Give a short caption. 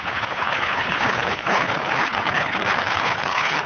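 Steady rushing wind noise buffeting the microphone of a camera on a moving bicycle, along with the bike rolling on asphalt.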